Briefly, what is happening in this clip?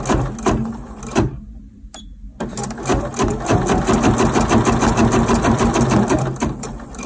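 Bernina 790 embroidery machine stitching out decorative lines, the needle clicking in quick repeated strokes.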